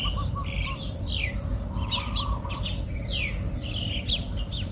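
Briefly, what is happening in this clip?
Several birds chirping throughout, with quick falling whistles and lower warbling calls, over a steady low rumble.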